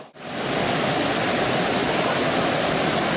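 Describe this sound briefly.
Shallow stream rushing over rocks, a steady hiss of flowing water.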